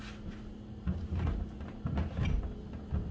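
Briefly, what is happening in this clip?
Bread dough being kneaded by hand on a silicone baking mat on a countertop.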